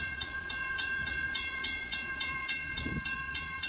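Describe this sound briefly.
First-generation WCH mechanical crossing bell ringing continuously with rapid, even strikes, over a low rumble.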